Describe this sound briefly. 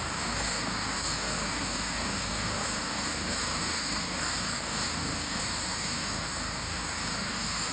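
Airbus H135 air-rescue helicopter starting up on the ground, its turbine engines running and main rotor turning, a steady mechanical rush of sound.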